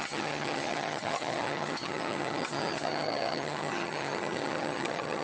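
Automatic linear capping machine running: conveyor and spinning cap-screwing wheels make a steady mechanical whirr, with light sharp clicks about twice a second as jars pass through.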